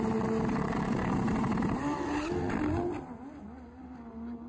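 Turbocharged Kawasaki KZ four-cylinder drag bike at full throttle as it launches down the strip. Its pitch steps a couple of times about two seconds in as it shifts gear. Then it fades quickly as it pulls away.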